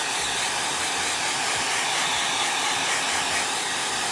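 Hair dryer running steadily, blowing hot air to heat-set freshly airbrushed paint on a fishing lure.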